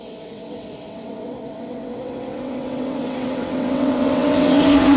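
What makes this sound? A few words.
rally car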